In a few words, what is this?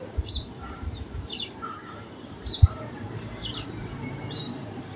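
bird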